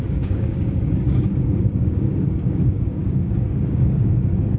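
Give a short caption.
Cabin noise of a Boeing 787-8 rolling on the runway after landing.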